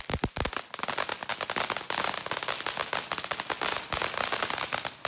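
Ground fountain firework spraying sparks: dense, rapid crackling throughout, with a thicker hissing rush through the middle.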